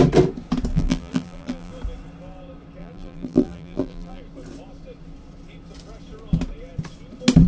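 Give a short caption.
Cardboard packaging being handled and slid open by gloved hands: scattered knocks and taps.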